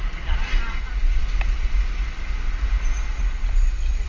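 Wind rumbling and buffeting on a helmet-mounted action camera's microphone while riding a bicycle in a crowd of cyclists, with other riders' voices in the background and a single short click about one and a half seconds in.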